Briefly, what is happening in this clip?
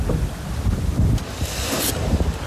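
Wind buffeting a phone's microphone on deck of a sailing yacht under way at sea, an uneven low rumble over the rush of water.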